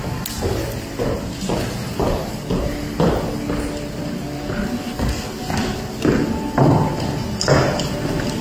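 Footsteps of heeled shoes on a hollow wooden stage, a steady series of knocks about two a second that grows louder in the last few seconds as the walker comes closer.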